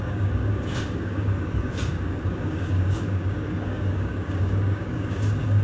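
Steady low hum of a small room's air conditioning. A few faint, brief hisses come through, about a second apart at first.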